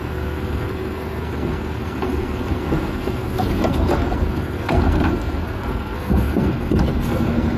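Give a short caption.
Heil MultiTask automated side-loader garbage truck running while its arm dumps carts, with repeated sharp clanging knocks of carts striking the hopper and being set down.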